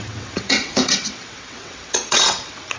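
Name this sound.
cutlery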